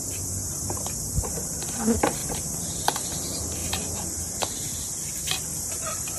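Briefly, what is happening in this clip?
Steady high chirring of insects.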